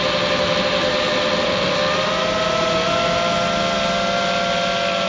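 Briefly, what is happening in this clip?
FPV aircraft's electric motors and propellers whining steadily over a rushing of air, as heard from its onboard camera.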